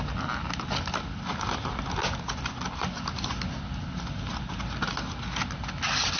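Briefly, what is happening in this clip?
Cardboard box and plastic tray packaging being handled and opened: a string of sharp clicks and taps with crinkling rustles.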